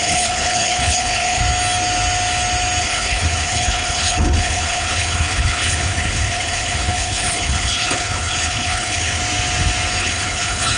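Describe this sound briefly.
Jeweller's rotary handpiece running with a steady high whine while its small burr grinds against a gold bracelet, with brief louder scrapes each time the burr bites the metal.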